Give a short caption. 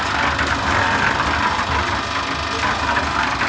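Electric mini concrete mixer running, its drum turning and wet mortar tumbling and sloshing inside. The noise is steady.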